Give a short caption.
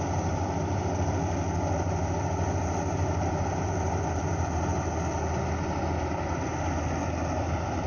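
Kartar 4000 combine harvester running while harvesting: a steady diesel engine drone with a constant low hum, slowly growing louder as the machine comes closer.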